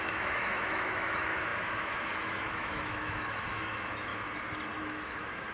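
Boeing 767-200ER jet airliner on its landing roll just after touchdown: its engines make a steady rush of jet noise with a faint engine hum underneath, easing a little toward the end.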